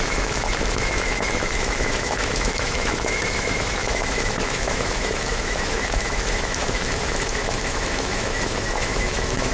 [pl] Smażenie jajecznicy na maśle
V4V
[eng] Frying scrambled eggs in butter
V4V rulez